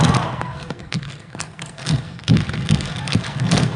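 Dancers' shoes striking the stage floor in a string of sharp clicks and low thuds at an uneven pace, a footwork break with little else under it.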